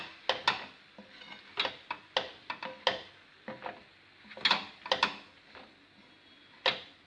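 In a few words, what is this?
frying pan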